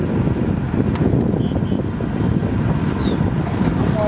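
Wind buffeting the microphone: a steady, dense low rumble, with a few faint short high chirps about halfway through.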